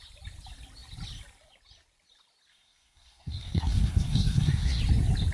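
Wind gusting on the microphone: a low rumble that comes and goes, much stronger from about three and a half seconds in after a brief lull.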